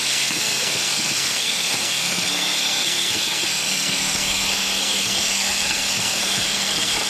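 Cordless drill spinning a cut-down, bevelled Allen key inside a through-hull hole in a fibreglass hull, reaming out the wooden core around the hole; the motor runs steadily, settling into an even hum about one and a half seconds in.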